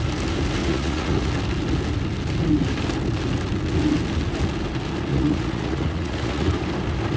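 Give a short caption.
Heavy rain drumming on a car's roof and windscreen, heard from inside the cabin, with the car's engine and tyres running on the flooded road underneath.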